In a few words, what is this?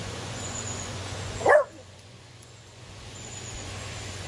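dog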